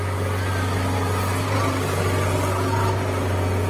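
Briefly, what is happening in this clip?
Diesel engine of a Kubota DC60 combine harvester running steadily at an even, unchanging speed, with a constant low hum.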